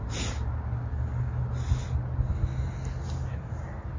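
Steady low wind rumble on the microphone, with three short breathy hisses of a person breathing close to it.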